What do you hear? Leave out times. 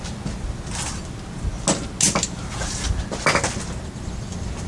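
Metal hand tools clinking and clanking as they are handled and set down: scattered sharp knocks, the last few ringing briefly.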